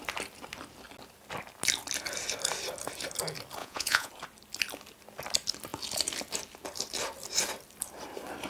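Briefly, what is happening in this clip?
Biting and chewing sauce-coated baked chicken: many small crunches, clicks and smacks of eating, with no break.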